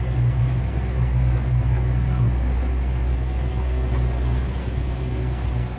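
Motorboat engine running steadily, a low drone, with water noise underneath.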